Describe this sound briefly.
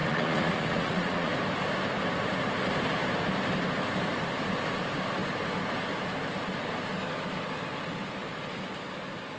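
John Deere S780 combine harvesting corn: its diesel engine and threshing machinery running steadily, with a faint steady whine over the noise.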